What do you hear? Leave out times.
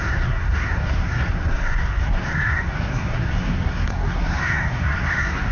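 Birds calling: many short repeated calls.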